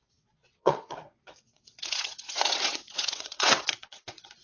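Foil wrapper of a Panini Illusions football card pack being torn open and crinkled: one sharp crackle about a second in, then a longer run of crinkling and tearing.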